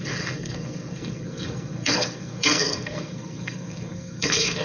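Metal tongs clanking against a metal pan while stirring jackfruit in thick sugar syrup, three sharp clinks: about two seconds in, again half a second later, and near the end.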